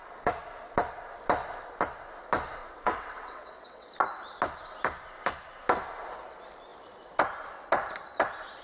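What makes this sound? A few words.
wood striking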